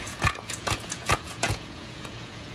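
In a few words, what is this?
mixing bowl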